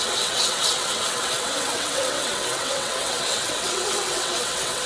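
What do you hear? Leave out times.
Dental lab micromotor handpiece spinning a polishing wheel against a cast metal restoration, giving a steady hiss.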